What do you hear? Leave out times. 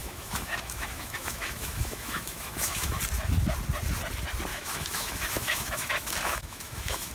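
A corgi panting and scuffling as it plays.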